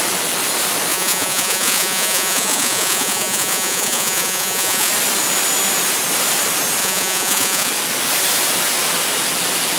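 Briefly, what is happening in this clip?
Cordless angle grinder cutting and grinding the corner of a steel plate held in a vise, a steady grinding hiss with a faint high motor whine.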